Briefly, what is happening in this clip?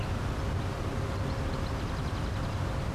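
Outdoor ambience: a steady low rumble with a faint hum, and faint scattered bird chirps throughout.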